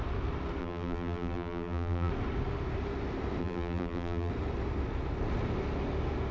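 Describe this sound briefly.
A vehicle on the move: a steady engine and road rumble that runs unbroken, with a few faint steady tones above it.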